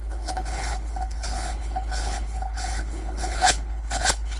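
Sandpaper rubbing back and forth over the freshly sawn end of a 1.5-inch PVC pipe, smoothing the cut edges, with a couple of louder scrapes near the end.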